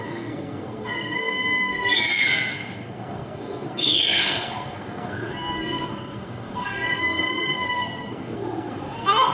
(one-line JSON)
{"title": "Les Sables-d'Olonne, France - Seagulls nest on the church", "date": "2016-06-20 17:12:00", "description": "Ici les goelands ont élu domicile sur l'église.\nPrise de son depuis la rue, quelques passants.\nThere was some seagulls nest above the church, recorded by the street, some peoples.\n/zoom h4n intern xy mic", "latitude": "46.50", "longitude": "-1.79", "altitude": "11", "timezone": "GMT+1"}